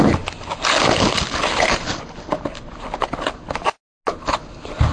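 Cardboard mini box of trading-card packs being opened by hand: a run of crackling, crinkling and tearing. The sound drops out to silence for a moment about four seconds in.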